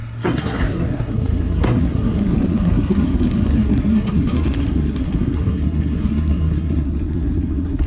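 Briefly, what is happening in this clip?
Motor-vehicle engines running at idle: a steady low engine hum.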